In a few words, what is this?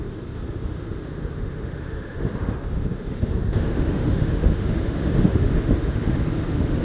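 motorcycle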